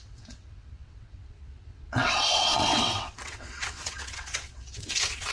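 Paper being handled on a craft table: a loud rush of paper sliding and rustling lasting about a second, a little before the middle, then light rustles and small ticks as pieces are moved about.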